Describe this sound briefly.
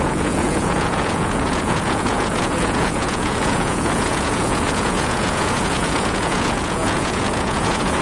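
Steady wind rush on the microphone while a Honda PCX scooter rides along at speed, mixed with the scooter's running engine and tyre noise.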